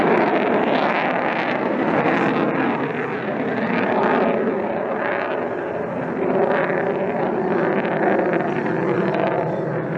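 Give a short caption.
Jet noise from an F-22 Raptor's two Pratt & Whitney F119 afterburning turbofans: a loud roar that rises sharply as the fighter passes close overhead.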